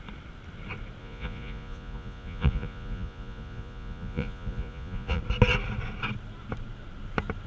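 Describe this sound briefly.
Footsteps scuffing along a paved trail with patches of snow.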